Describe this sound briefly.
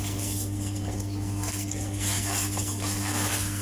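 Soft rustling and light crinkles of thin lumpia wrappers being peeled from the stack and laid on a plate by hands in plastic gloves, a few short rustles spread through, over a steady low hum.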